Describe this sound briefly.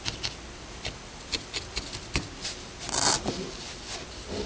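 Barbed felting needle stabbing repeatedly into wool roving over a foam pad.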